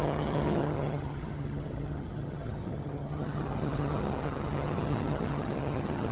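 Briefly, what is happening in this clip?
Small surf waves washing up on a sand beach, with wind noise on the microphone.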